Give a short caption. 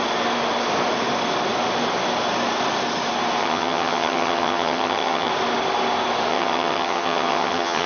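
Steady, unbroken din of a meatball processing line's machinery: wire-mesh conveyors and their drives running continuously, with a few faint steady hums held through it.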